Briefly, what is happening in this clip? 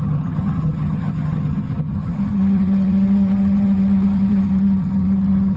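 Blade 350 QX quadcopter's four brushless motors and propellers, heard from its onboard camera: a loud, steady buzz.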